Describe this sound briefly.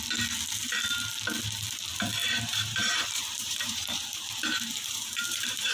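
Egg-filled bread slices frying in oil on a tawa, a steady sizzle throughout.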